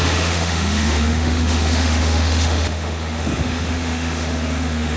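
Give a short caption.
Heavy diesel engine of earthmoving machinery running hard, its pitch rising and falling repeatedly as the revs change under load.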